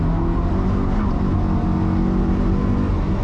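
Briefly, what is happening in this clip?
Toyota MR-S (MR2 Mk3) 1.8-litre 16-valve four-cylinder at hard track driving, heard from inside the stripped cabin, breathing through a K&N panel filter and Manzo silencer.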